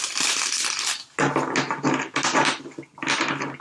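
A deck of tarot cards being shuffled by hand: quick, irregular rustling and slapping of cards sliding against each other, in three runs with brief pauses between.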